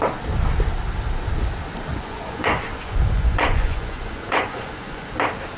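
Kitchen knife slicing a sausage into pieces, the blade knocking on the cutting board five times, the last four about a second apart.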